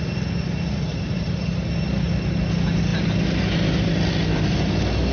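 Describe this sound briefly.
A motor vehicle passing.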